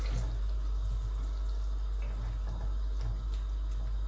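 Water poured from a plastic jug into a pot of vegetable stew, then a spoon stirring the pot with a few faint clicks, over a steady low hum.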